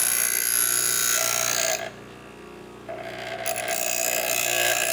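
Ryobi bench grinder running, its motor humming steadily while the steel blade of garden loppers is ground against the wheel with a high, ringing grinding hiss. The grinding drops out for about a second around two seconds in while the motor hum carries on, then resumes.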